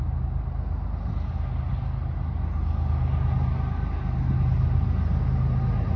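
Diesel freight locomotive approaching, its engine a steady low rumble with a droning hum that grows louder as it nears.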